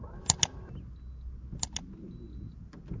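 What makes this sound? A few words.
mouse click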